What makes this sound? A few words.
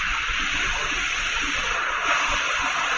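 hot air station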